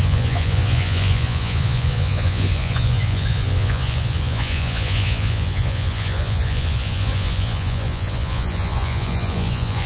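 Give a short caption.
Steady, high-pitched chorus of forest insects droning without a break, over a constant low rumble.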